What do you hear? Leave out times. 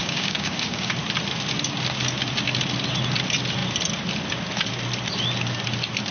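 Chicken wings in a sticky char siu marinade sizzling and crackling on a hot electric grill.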